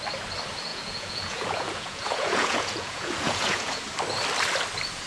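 Footsteps wading and splashing through a shallow stream, over a steady rush of flowing water, the splashes coming irregularly, thicker about halfway through and again near the end.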